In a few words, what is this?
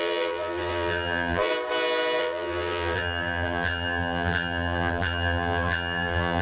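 diesel locomotive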